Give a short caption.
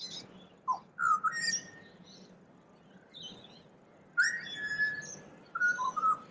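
Pied butcherbird singing.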